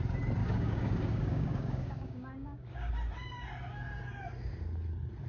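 A rooster crowing once, a call about a second and a half long starting about two and a half seconds in, over a low background rumble.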